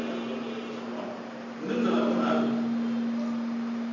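A man lecturing into a microphone, his voice heard mainly about halfway through, over a loud steady low hum that runs throughout.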